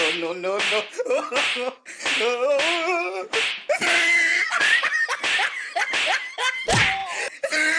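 A rapid string of hard hand slaps to a man's head and back, about three a second, with wavering pained cries between them and one heavier thud about six and a half seconds in.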